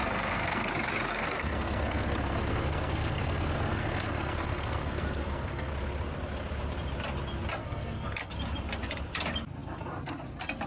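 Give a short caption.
Tractor diesel engine running.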